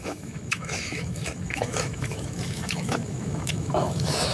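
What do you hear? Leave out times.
Close-up chewing of rice and chicken, with many sharp wet mouth clicks and lip smacks.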